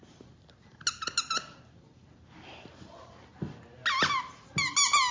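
Squeaker inside a plush lamb toy squeaking as a Bernese Mountain Dog chews on it. A quick run of squeaks comes near one and a half seconds in, then a longer squeak, then another quick run near the end.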